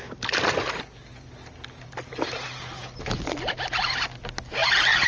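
Angler handling a baitcasting reel: a short rush of noise about half a second in and a few small knocks. Near the end comes a louder, fluttering whir as the spool pays out line on a cast.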